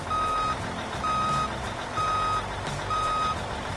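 Truck reversing alarm beeping about once a second, each beep a short single steady tone, over a low engine rumble.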